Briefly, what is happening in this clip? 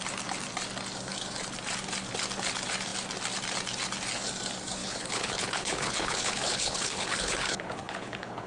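Food-preparation sounds.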